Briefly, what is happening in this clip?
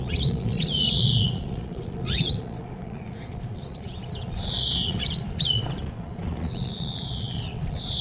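Small songbirds calling repeatedly at a seed feeder.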